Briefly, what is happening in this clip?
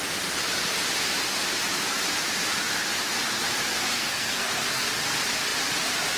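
A tall waterfall pouring down a rock face: steady rushing of falling water.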